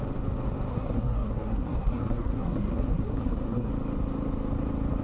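Touring motorcycle's engine running at road speed, heard from the rider's seat over a steady rush of wind and road noise; about a second in, the engine note settles into a steady hum.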